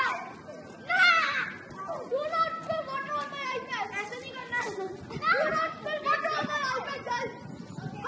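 Children's voices shouting and calling out as they play, the loudest calls near the start and about half a second in.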